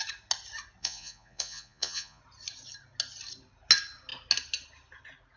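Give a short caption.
Metal spoon clinking and scraping against a ceramic bowl while beating eggs into melted butter.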